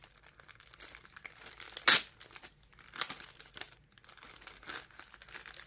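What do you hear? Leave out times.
Thin clear plastic wrapping crinkling and rustling as it is pulled off a plastic storage caddy and an insert card's sleeve is handled, with several sharp knocks scattered through.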